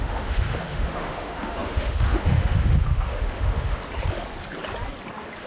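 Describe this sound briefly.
Wind buffeting the microphone in gusts, over the splash and wash of a canoe paddle working the water beside an inflatable canoe.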